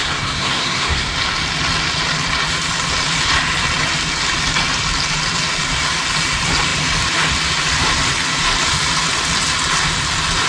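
Beyond Beef plant-based ground meat sizzling steadily in a nonstick pan over low heat, frying in its own juices with no oil, while a wooden spatula mashes and breaks it into crumbles.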